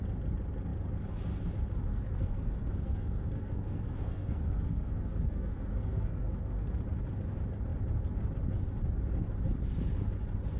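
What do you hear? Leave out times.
Sailboat's inboard engine running steadily at low speed as the boat motors out, a constant low rumble.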